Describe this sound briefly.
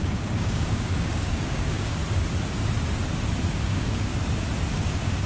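Lingjiao Waterfall pouring over its rock ledge into the plunge pool: a steady, unbroken rush of falling water.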